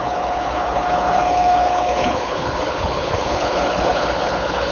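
Nova 5 cv two-pole three-phase compressor motor running at full speed with no load, just after switch-on. Its cooling fan gives a steady rush of air, and there is a steady electric whine.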